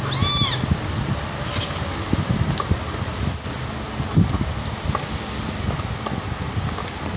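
A tiny tabby kitten gives one short, high mew about half a second in that rises and falls in pitch. Then come a few brief high squeaks and soft rustles while it is held and bottle-fed.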